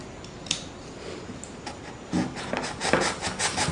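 Snap-off utility knife blade sawing into a polystyrene foam ball: short rasping strokes, about four a second, start about halfway through and grow stronger. A single click sounds just before the one-second mark.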